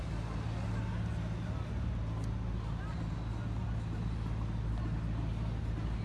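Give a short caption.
City street ambience: a steady low traffic rumble.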